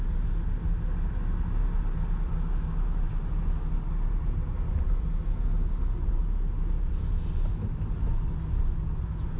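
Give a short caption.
Car driving in city traffic: a steady low rumble of engine and road.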